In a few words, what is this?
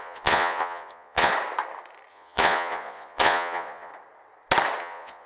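pistol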